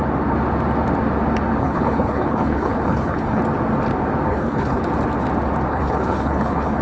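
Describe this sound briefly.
Airbus A320 cabin noise in flight.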